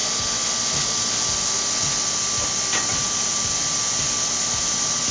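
Steady mechanical drone and hiss with a thin, constant high whine, broken by a few soft low thumps and one faint click about two and a half seconds in.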